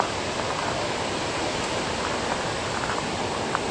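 Steady rushing roar of the Upper Falls of the Genesee River, an even wash of falling water with a couple of faint short clicks on top.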